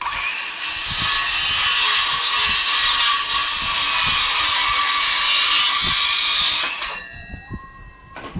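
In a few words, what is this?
power saw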